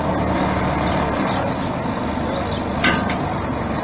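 Diesel engine of a Hudswell Clarke 20-inch-gauge steam-outline diesel-hydraulic locomotive running steadily with a low rumble as the loco moves off slowly. About three seconds in come two brief high-pitched squeaks.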